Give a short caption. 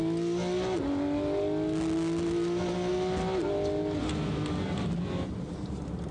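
Porsche 911 GT3 RS flat-six engine revving up and down again and again through the gears, with tyres squealing as the cold tyres slide in a drift, heard from inside the cabin.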